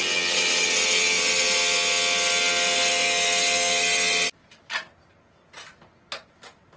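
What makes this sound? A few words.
tile saw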